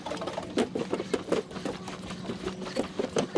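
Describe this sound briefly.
Footsteps on wooden gangway and dock planks.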